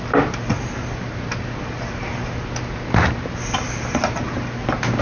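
Scattered faint clicks and knocks of hands handling parts inside a desktop computer case, working a component loose, with the loudest knock about three seconds in.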